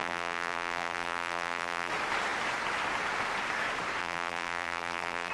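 A group of people applauding steadily.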